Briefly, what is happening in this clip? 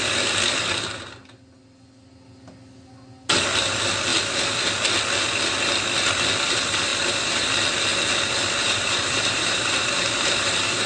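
Small electric chopper motor blending a lemon with sugar and a little water.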